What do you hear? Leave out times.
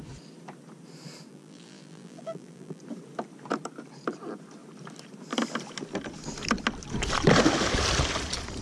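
Water splashing and knocks against a kayak hull as a blacktip shark is handled alongside and let go. Scattered clicks and knocks.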